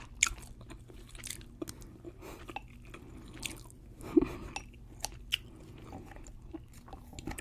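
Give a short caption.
Close-miked chewing of crisp deep-fried sushi roll.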